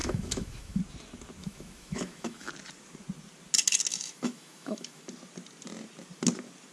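Lego bricks being handled and pressed together: scattered small plastic clicks and taps, with dull bumps in the first two seconds and a brief rustle about four seconds in.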